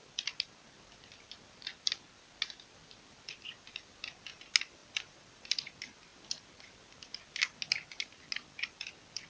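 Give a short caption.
Small die handled close to the microphone with long fingernails.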